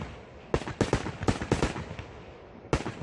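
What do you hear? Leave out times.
Aerial fireworks bursting overhead.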